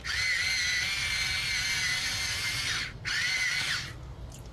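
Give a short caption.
Small motor of an electric pepper grinder whirring with a thin wavering whine as it grinds black pepper. It runs in four spells.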